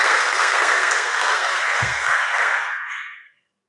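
A congregation applauding, a dense clatter of many hands clapping that fades away about three and a half seconds in. A short low thump sounds about two seconds in.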